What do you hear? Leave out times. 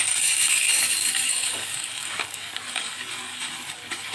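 Plastic bag rustling.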